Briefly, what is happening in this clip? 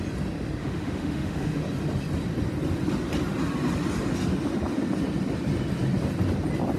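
Freight train of loaded bulkhead flatcars rolling past close by: a steady rumble of wheels on rail with clickety-clack over the joints.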